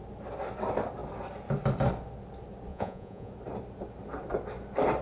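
Kitchen handling sounds: a few separate knocks and clatters of cookware and utensils being moved, with the sharpest about two, three and five seconds in.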